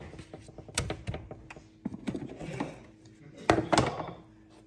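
Kitchen clatter: scattered knocks and clinks of dishes or utensils, the loudest pair a little before four seconds in, over a faint steady hum.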